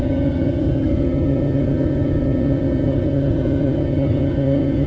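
Boeing 757-300 jet engines heard from inside the passenger cabin during the climb after takeoff: a loud, steady drone with a low rumble and a couple of steady humming tones.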